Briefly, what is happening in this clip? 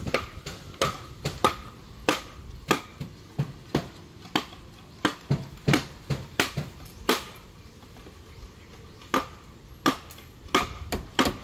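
Bamboo being chopped with a long hand blade.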